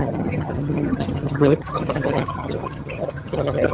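Indistinct voices of people talking nearby, with no clear words, over a low steady background rumble.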